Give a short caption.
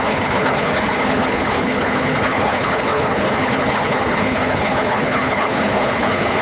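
Horizontal concrete pipe machine running: the steel pipe mould spins on its shaft as concrete is formed inside it. The result is a loud, steady mechanical din with a constant hum.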